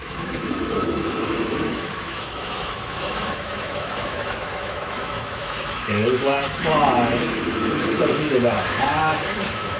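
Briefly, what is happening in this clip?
Battery-powered Thomas & Friends toy engines running on plastic track: a steady whirring rattle from their small motors and wheels.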